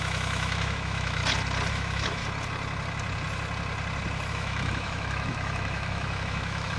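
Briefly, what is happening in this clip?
Everun ERE18 1.8-ton mini excavator's engine running steadily while the boom and bucket are worked and the upper house slews.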